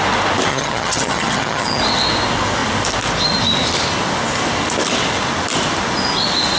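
A small bird chirping, a short high note that steps down in pitch, heard three times over a steady low background rumble, with a few sharp ticks in between.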